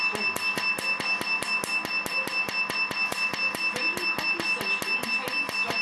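Tattoo-removal laser handpiece firing a rapid, even train of snapping pulses, several a second, over a steady high-pitched tone.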